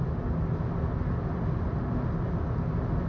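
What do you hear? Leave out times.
Steady engine and road noise of a vehicle travelling at constant speed, with a deep hum that does not change.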